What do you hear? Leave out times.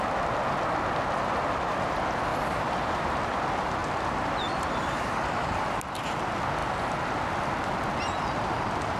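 Many gulls calling in short high cries, scattered through a steady din of city traffic.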